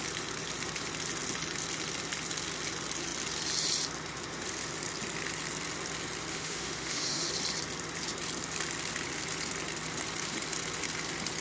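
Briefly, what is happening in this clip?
Garden hose spraying water, a steady hiss, over the low running of the Lincoln Town Car's 4.6-litre V8 idling.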